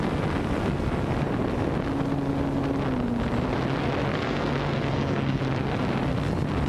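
DJI F550 hexcopter's six electric motors and propellers humming steadily, picked up by the GoPro on board, with wind rushing over the microphone. The motor hum dips slightly in pitch about two and a half seconds in.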